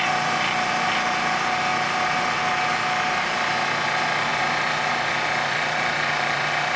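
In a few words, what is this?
vacuum pump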